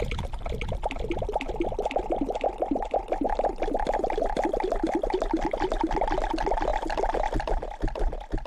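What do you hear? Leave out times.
Wet, crackling liquid sounds close to the microphones as a clear squishy object is squeezed and handled.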